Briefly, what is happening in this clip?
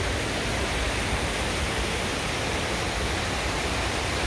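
Steady rush of whitewater from a river's rapids and waterfall, an even, unbroken roar of water.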